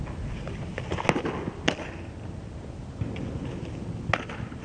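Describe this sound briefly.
Sharp pops of a softball smacking into leather gloves.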